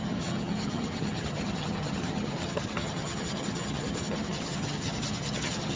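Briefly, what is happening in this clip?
Hand sanding with a sanding block on the motorhome's side stripe: repeated rubbing strokes of abrasive paper over the painted body panel during finish sanding.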